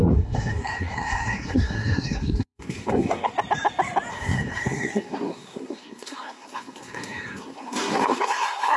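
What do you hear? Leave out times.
Gamefowl roosters crowing, with clucking.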